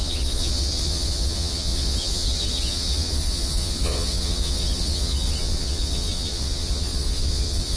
磺港里, Jinshan District, New Taipei City - Standing on the bank
Standing on the bank, Bird calls, There are distant sound of the waves
Zoom H4n+Rode NT4(soundmap 20120711-21)
Jinshan District, New Taipei City, Taiwan, 11 July 2012, 07:46